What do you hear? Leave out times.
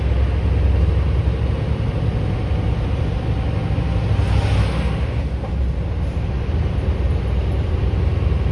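Scania V8 truck under way: a steady low engine and road rumble.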